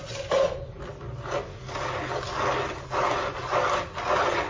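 A plastic spoon stirring and scraping around a plastic bowl of homemade soap mixture, with table salt just added, the scraping swelling and fading with each stroke. A sharp knock about half a second in.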